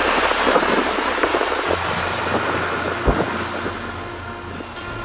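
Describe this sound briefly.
Tyre noise and wind rumble from a camera mounted beside the front wheel of a four-wheel drive driving on a dirt track, with scattered clicks of gravel and stones.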